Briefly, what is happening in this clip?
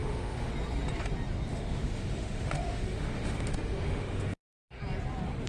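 Busy city street background: a steady low traffic rumble with voices in the background and a few light knocks.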